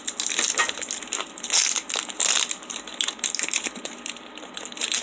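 Plastic-foil snack-bar wrapper crinkling and crackling in the hands as it is peeled off a sticky fruit bar and crumpled, in irregular crackles with a louder crunch about two seconds in.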